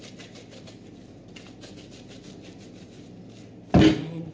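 Yeast dough being squeezed and kneaded in plastic-gloved hands: a rapid, even rustling and squishing. A loud thump comes near the end as the dough goes down into a plastic mixing bowl.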